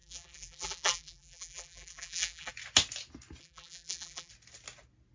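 Toy packaging crinkling and crackling as small action-figure accessories are pried out of it: irregular sharp crackles, the loudest a little past two and a half seconds in, thinning out near the end.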